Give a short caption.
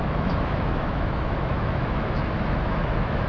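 Steady outdoor background noise, a constant low rush.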